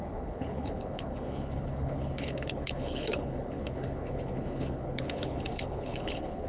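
Metal clicks and jangling from a via ferrata lanyard's carabiners knocking on the steel safety cable and its anchor as a climber moves them along. The clicks come in two clusters, near the middle and again later, over a faint low hum.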